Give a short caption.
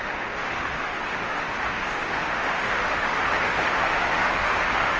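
Audience applauding steadily in a concert hall, swelling slightly.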